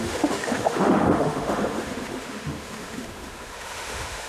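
Shallow sea water splashing and gurgling around hands releasing a sea trout, loudest about a second in, then settling to gentle lapping of small waves.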